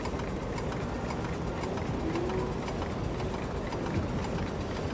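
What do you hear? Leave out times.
1929 Sentinel DG8 steam waggon's underfloor steam engine running steadily, with escaping steam hissing around it.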